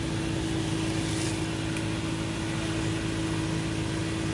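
A small engine running steadily at idle, a constant low hum with a steady tone above it.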